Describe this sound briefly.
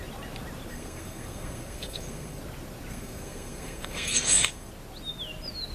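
Wild birds calling.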